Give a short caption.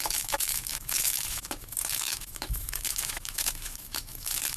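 Hands crushing and crumbling blocks of gym chalk: a rapid, dense run of dry crunches and crumbles.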